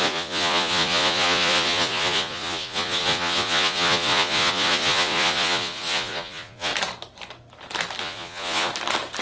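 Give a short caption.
Foil potato-chip bag crinkling as it is shaken hard, dry instant mashed potato flakes and crushed chips rustling inside.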